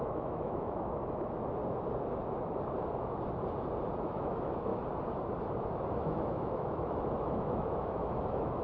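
Steady drone of road traffic: an even rush of many cars, with no single pass-by standing out.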